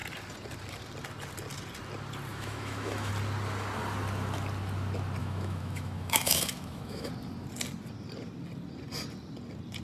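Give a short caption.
A man chewing mouthfuls of rice and gudeg, eaten by hand: soft mouth and chewing noises with scattered small crunchy clicks.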